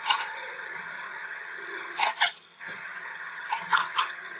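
A few faint, sharp clicks and light knocks from a small amplifier circuit board and its test leads being handled and set down on a cutting mat, in three small clusters.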